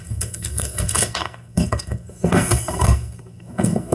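Irregular clicks and scrapes of a screwdriver and stiff old wires against an electrical outlet's metal terminal screws and yoke as the outlet is unhooked from its wires, with one sharper tick about two and a half seconds in.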